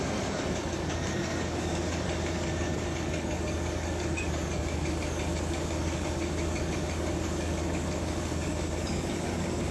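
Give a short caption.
Furukawa HCR1500ED-N hydraulic crawler drill rig running steadily while drilling a blast hole: a continuous mechanical din of engine and drill.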